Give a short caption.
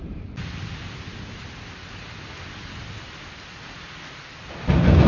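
Thunderstorm.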